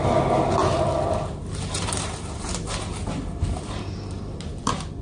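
Slime being stretched and squeezed by hand: faint, scattered soft crackles and squishes, with a small click about a second in.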